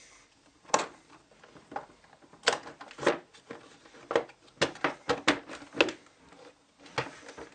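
Hard plastic clicks and knocks, about a dozen irregular taps, as a pressure washer's plastic outer housing shell is handled and pressed into place on its plastic base.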